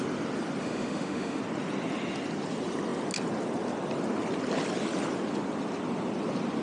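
Small sea waves washing in over the rocks at the shoreline, a steady rush of water, broken by a single sharp click about three seconds in.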